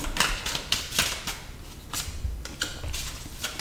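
Tarot cards being handled: drawn off the deck, slid and laid down on the table, giving faint, irregular card clicks and taps.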